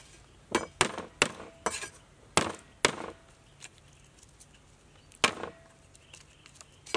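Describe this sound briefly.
A cleaver chopping on a wooden cutting board.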